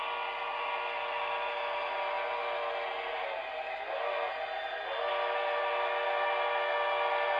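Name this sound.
model train whistle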